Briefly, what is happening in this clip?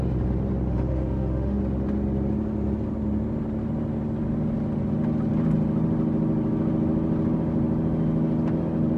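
International 9300 truck's diesel engine running steadily.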